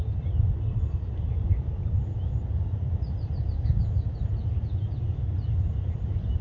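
Birds calling over a low rumble: a quick run of short, falling chirps about two and a half seconds in, and a few more near the end.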